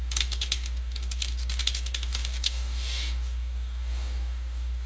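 Computer keyboard being typed on, a quick run of key clicks lasting about two and a half seconds and then stopping, over a steady low hum.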